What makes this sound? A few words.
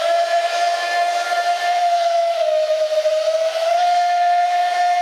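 steam whistle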